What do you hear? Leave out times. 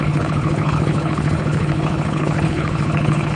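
Yamakoyo ZS1100 16 hp single-cylinder diesel engine, just started with the hand crank, running steadily.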